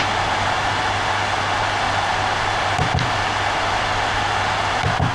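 Feelworld L2 Plus live switcher's cooling fan running at fan speed 2, a steady hiss. Its menu controls click once under half a second in, then twice about two and a half seconds in and twice again about four and a half seconds in.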